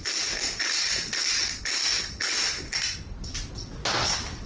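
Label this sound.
spatula stirring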